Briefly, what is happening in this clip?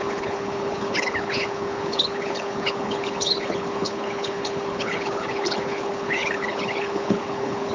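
Intex inflatable bubble spa running: a steady hum from its motor over the hiss of bubbling water, with small birds chirping on and off.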